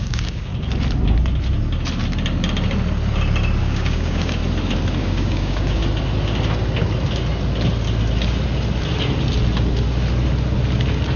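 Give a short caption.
Thaco Forland FC950 4WD truck's diesel engine labouring steadily up a steep dirt slope, a low drone, with the chained tyres crackling and snapping over cut acacia branches.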